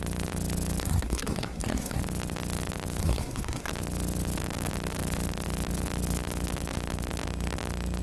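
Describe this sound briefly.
Steady electrical hum with its overtones under a constant crackling static hiss, unchanging throughout; no sound of the game itself.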